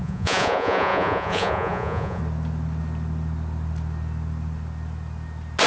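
Two gunshots from a Taurus Tracker 627 revolver firing .357 Magnum rounds single action, about five seconds apart. Each is a sharp crack that trails off in a short echo.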